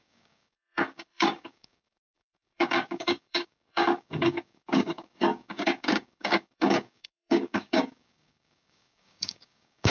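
Screwdriver turning a screw out of a metal power-inverter case: a run of short, faint clicks, about two or three a second, followed near the end by one sharper knock.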